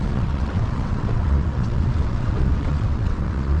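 A boat's engine running steadily as it cruises on the bay, a low rumble mixed with wind buffeting the microphone.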